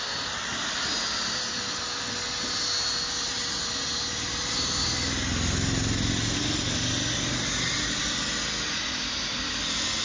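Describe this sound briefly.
Electric angle grinder with a sanding disc running steadily with a high whine as it sands carved wood.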